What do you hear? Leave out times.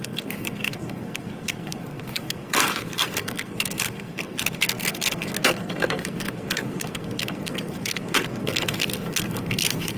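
Small hard objects being handled.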